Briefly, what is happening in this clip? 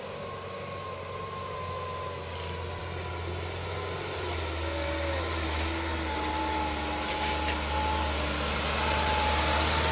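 Truck's diesel engine labouring up a steep climb, its pitch rising and falling with the revs.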